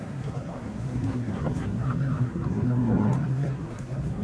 venezia la calcina - la calcina/ruskin house
venezia dorsoduro: la calcina/ruskin house
Italia, European Union, 24 October 2009